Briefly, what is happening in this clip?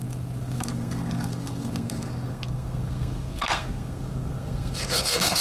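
A few faint clicks of small metal knife parts being handled on a wooden board.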